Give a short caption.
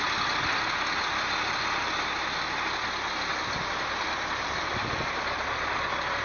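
Heavy diesel truck engine idling, a steady unbroken running sound.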